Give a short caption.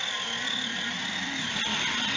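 Electric motor of a toy radio-controlled car whining as it runs, in several stretches with short stops and one long run, its pitch dipping and rising with the throttle.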